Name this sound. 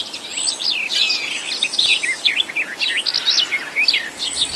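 songbirds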